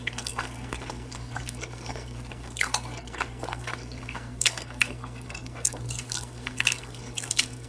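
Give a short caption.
Close-miked chewing and biting of pepperoni pizza and chicken wings by two people, with many irregular wet mouth clicks and smacks, over a steady low hum.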